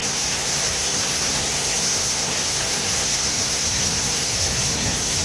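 Heavy rain pouring down in a steady hiss. A low rumble of thunder starts to build near the end.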